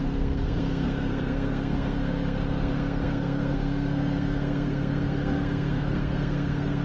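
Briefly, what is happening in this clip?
QJ Motor SRT 700's parallel-twin engine accelerating away, its note rising through the gears with two upshifts.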